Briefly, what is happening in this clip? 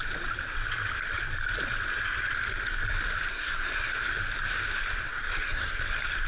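River water rushing and splashing around a whitewater kayak as it paddles down a shallow, choppy run, heard from a camera on the boat.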